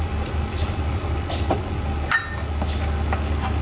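A spatula stirring simmering broth in a granite-coated pan: a few light clicks and scrapes against the pan over a steady low hum.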